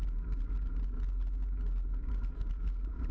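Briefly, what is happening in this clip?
Steady low rumble of wind and movement on the microphone of a camera riding on a mountain bike over dirt trails, with a few sharp knocks and clicks from bumps in the trail.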